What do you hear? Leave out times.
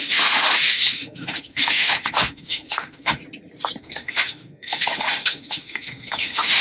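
Fabric apron rustling and rubbing against a tabletop as it is folded and smoothed flat by hand, in irregular bursts of soft rustle.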